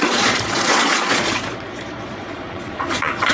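Gaming chair parts being handled while the castor wheels are fitted: rustling and scraping that quietens after a couple of seconds, then two sharp knocks about three seconds in.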